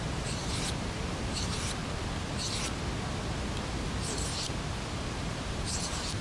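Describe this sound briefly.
Mora 746 knife edge stroked by hand along a handheld sharpening stone.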